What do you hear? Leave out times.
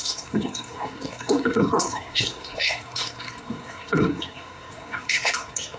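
People eating with their hands from ceramic plates: irregular soft clicks, taps and smacks from fingers, plates and mouths.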